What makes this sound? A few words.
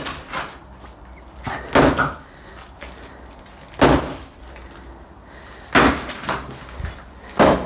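sledgehammer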